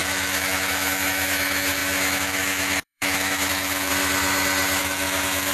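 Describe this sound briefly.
Electric pressure washer pump motor running steadily with the hiss of its water jet spraying aircon coil fins.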